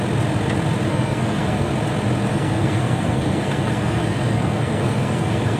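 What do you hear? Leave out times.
A steady low rumbling noise from a stainless steel pot of curry cooking on the stove.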